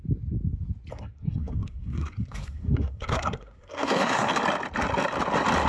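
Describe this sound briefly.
Die-cast toy cars clicking against a plastic tub.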